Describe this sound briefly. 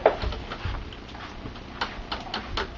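Small red toy wagon carrying a child, pushed across wooden floorboards: its wheels and frame clatter in an irregular run of clicks and knocks, with a few louder bumps.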